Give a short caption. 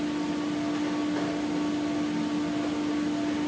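Steady mechanical hum: one constant droning tone over an even hiss, unchanging throughout.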